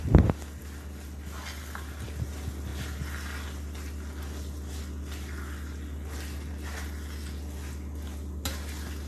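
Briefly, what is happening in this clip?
Stir-fried noodles and bok choy sizzling in a frying pan while they are tossed and stirred with chopsticks and a spatula, with soft scraping and small clicks.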